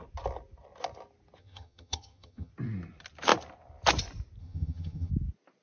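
A series of sharp metallic clicks and clacks from an AR-15 being handled and readied on the bench, the two loudest a little after three seconds in. A low rumble follows and stops abruptly about five seconds in.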